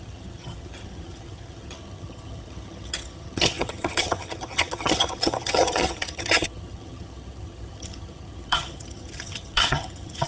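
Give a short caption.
Kitchen food-prep sounds: a run of quick knife chops on a cutting board.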